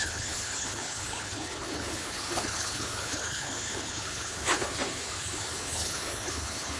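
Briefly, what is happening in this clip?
Several Traxxas Slash electric short-course RC trucks racing, their motors whining in overlapping rising and falling glides as they speed up and pass.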